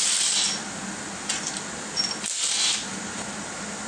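Small-block Chevy cylinder head being tugged loose by hand from tight dowel pins: two short scraping bursts about two seconds apart, with a few light clicks between them.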